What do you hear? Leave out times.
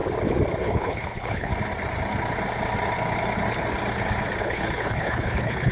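Bus engines running.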